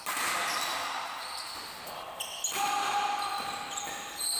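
Badminton doubles rally: rackets striking the shuttlecock and players' shoes on the court floor, with sudden loud hits about a quarter second in and again near three seconds.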